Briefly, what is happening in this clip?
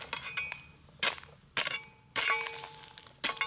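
A hand spade digging and scraping through grassy soil, crunching earth and roots, stroke after stroke.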